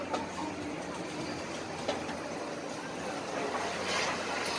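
Steady background din of a busy fairground, with a low steady hum and a few short clicks.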